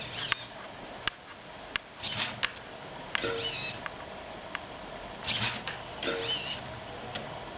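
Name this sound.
servo motor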